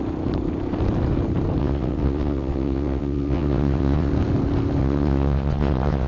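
Motorcycle engine running at a steady pitch while riding, over a heavy low rumble. The engine note fades out about five and a half seconds in.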